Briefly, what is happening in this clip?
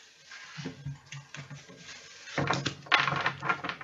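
Trading cards and their packaging being handled and cleared off a table: a run of clicks, taps and rustles.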